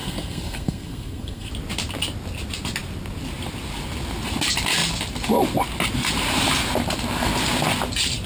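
Sharp knocks and slaps from about halfway through, the loudest among them: a just-caught perch landing and flopping on the ice, along with fishing tackle being handled. Another cluster of knocks comes near the end.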